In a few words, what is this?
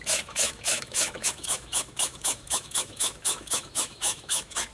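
knife scraping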